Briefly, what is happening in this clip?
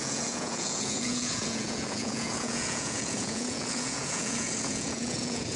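Vehicle engine running hard at high revs, its pitch wavering and slowly climbing, over a steady hiss.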